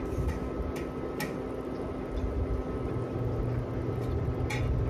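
Pork sinigang broth boiling in a pot: a steady bubbling simmer with a few sharper pops, over a steady hum.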